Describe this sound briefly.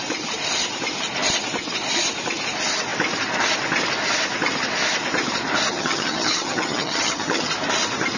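DEBAO-1250CC high-speed paper cup machine running at speed: a continuous fast, rhythmic mechanical clatter over a steady hiss.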